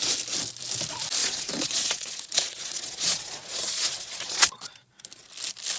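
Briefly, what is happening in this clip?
Reflective foil bubble insulation crinkling and crackling as hands press and smooth the sheet over a window.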